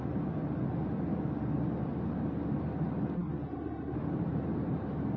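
Jet airliner's steady engine drone, a low even rush of noise that holds level without changes.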